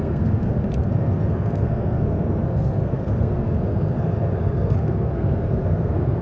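Steady low rumble of an Airbus A350-900's passenger cabin in cruise flight, with a few faint clicks.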